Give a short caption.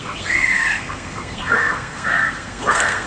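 Birds calling outdoors: a scatter of short calls over a quiet background.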